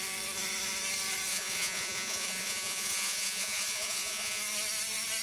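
High-speed die grinder spinning a fine sanding bit against the aluminium exhaust port of an LS cylinder head, smoothing the wall around the valve guide. A steady whine whose pitch wavers slightly as the bit loads against the metal.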